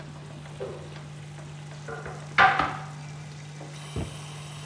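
Potato pieces tipped into a pot of mutton frying in oil and masala: a faint steady sizzle, then a sudden loud burst of sizzling about two and a half seconds in that quickly dies down, with a few light knocks.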